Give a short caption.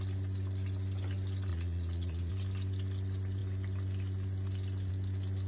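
Chicken pieces shallow-frying in hot oil.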